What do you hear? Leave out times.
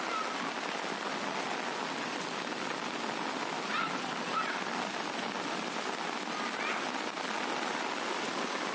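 Heavy rain falling steadily on a paved street and walls, a constant, even hiss.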